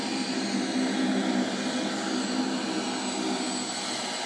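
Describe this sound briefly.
Twin turboprop engines of a Short Skyvan jump plane running as it taxis close by, a steady drone.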